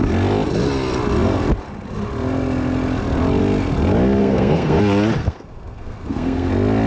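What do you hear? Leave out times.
Husqvarna TX 300 two-stroke enduro motorcycle engine revving under hard riding, its pitch rising and falling with the throttle, with a few short drops off the throttle.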